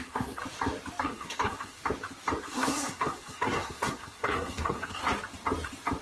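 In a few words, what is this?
scissors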